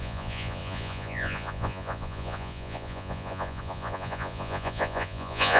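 Curry of drumsticks and potatoes simmering in an iron kadai, with many small irregular pops of bursting bubbles. Near the end comes a brief, louder scrape of a metal spatula stirring in the pan.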